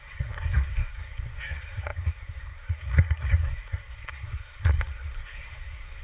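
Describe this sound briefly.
Climbing noise on a tree trunk: irregular knocks and scrapes from climbing spikes, rope and carabiners against poplar bark, with low rumbling thumps.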